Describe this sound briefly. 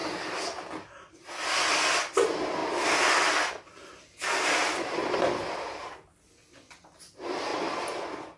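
Latex balloons being blown up by mouth.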